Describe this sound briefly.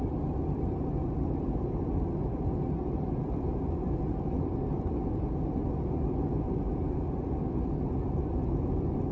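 Steady cabin noise of an Airbus A321 in flight, heard at a window seat over the wing: a deep, even rush of engine and airflow with a faint steady hum, unchanging throughout.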